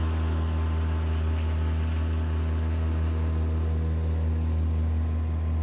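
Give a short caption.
Small boat's outboard motor running at a steady cruising speed, one constant low pitch that does not change, as the boat moves along the river.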